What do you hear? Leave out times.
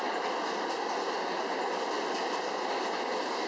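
New York City subway train pulling out of the station and running past: a steady loud rumble of steel wheels on rail.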